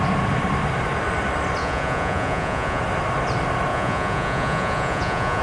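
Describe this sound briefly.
Freight locomotives at a station running steadily, with a low engine rumble and a faint steady whine.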